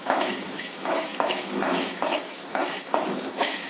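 A steel spoon stirring and scraping dry whole spices around an aluminium kadai, with repeated clinks and rattles of peppercorns and spices on the metal, about two or three strokes a second, over a steady high hiss.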